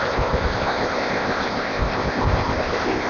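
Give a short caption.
Steady rush of a small stream's running water, with wind buffeting the microphone in uneven low rumbles.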